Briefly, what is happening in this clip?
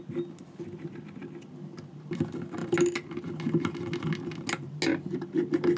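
Handling noises: scattered clicks, taps and rubbing as a toothed rubber timing belt is worked onto small metal pulleys and a screwdriver turns the motor's mounting screws in a plywood box, over a faint steady hum.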